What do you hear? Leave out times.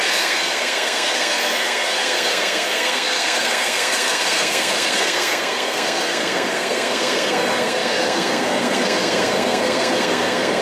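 Freight train of tank cars rolling past close by: a steady rumble and rattle of steel wheels on rail, with the wheels clicking over rail joints.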